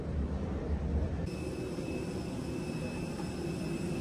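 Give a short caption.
Steady hiss of a parked Airbus A320neo's cabin air with a constant high whine from the aircraft's air and power systems during boarding.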